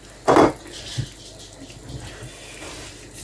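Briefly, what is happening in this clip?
Cookware being handled.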